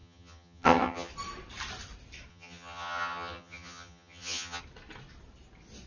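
Plates and a plastic bottle being handled at a meal table: a sudden clatter about a second in, then irregular rustling and clinks, with another sharp clink a few seconds later.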